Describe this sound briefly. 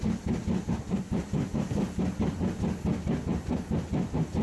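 GWR 56xx class 0-6-2 tank steam locomotive working ahead of the carriage.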